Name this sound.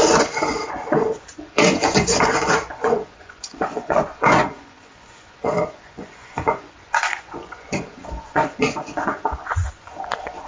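pot stirring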